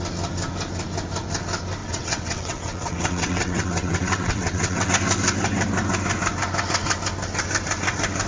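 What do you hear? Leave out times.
An ALCO diesel locomotive's engine working hard as it hauls a passenger train, a steady rapid chugging heard from a coach a few cars back.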